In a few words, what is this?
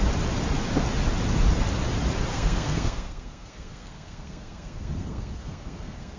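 thunderstorm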